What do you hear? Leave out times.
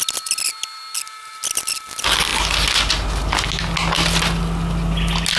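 Clicks and knocks of a clear acrylic sheet being handled, over a low hum.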